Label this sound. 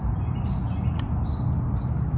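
insects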